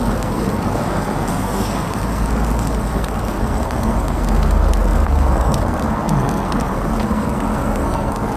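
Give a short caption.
Egg and cheese sizzling steadily on a flat-top griddle, with a fine crackle throughout and a low hum underneath.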